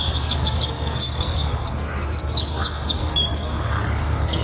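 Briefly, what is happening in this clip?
Small songbirds chirping and singing.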